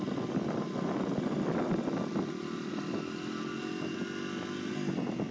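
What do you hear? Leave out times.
Dirt bike engine heard from the rider's seat, pulling up through the gears in a series of rising sweeps.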